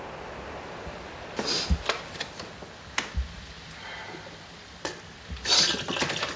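Handling noises: a few short rustles and clicks, then a longer spell of rustling near the end, over a faint steady hiss.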